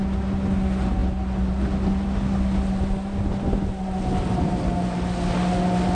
Boat on River
Recorded using GoPro of a trip heading upstream in a motorboat on a remote Canadian river
engine-noise, motorboat, boat-in-river, noise, field-recording, motor-boat, engine, river, sounds